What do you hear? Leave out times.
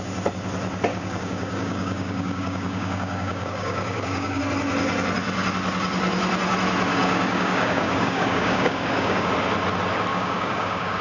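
A diesel-hauled passenger train running past, with the coach wheels clicking sharply over rail joints and a steady diesel engine drone beneath.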